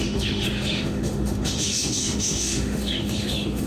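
Egg mixture sizzling and crackling in a dry, oil-free nonstick pan, with light scraping as a silicone spatula loosens the edges; the crackle comes in uneven spurts, loudest about two seconds in, over a low steady hum.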